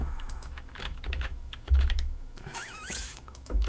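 Computer keyboard typing: an irregular run of soft key clicks, with a few dull low thumps.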